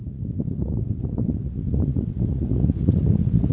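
Wind rumbling on the microphone, with faint scattered crunches of boots on loose stony ground.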